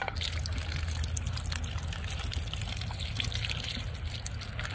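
Water poured from a plastic canister onto the charred remains of a campfire, splashing and trickling with many small drips.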